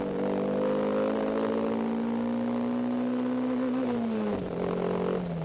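Toyota AE92 Corolla GTi's 4A-GE twin-cam four-cylinder, mounted on solid 90A polyethylene engine mounts, heard from inside the cabin while driving. The engine note rises steadily as it pulls, drops sharply about three and a half seconds in as the revs fall, and settles lower near the end.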